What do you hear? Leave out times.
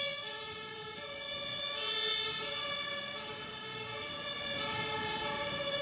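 An ambulance's compressed-air two-tone horn (German Martinshorn) sounding on an emergency run.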